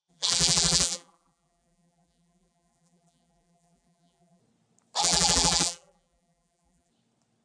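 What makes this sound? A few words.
airsoft gun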